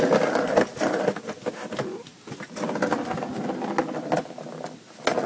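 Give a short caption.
A ball rolling and rattling around the plastic track of a circle-ball cat toy as a cat swats at it, with a stream of small clicks and knocks from paws on the plastic.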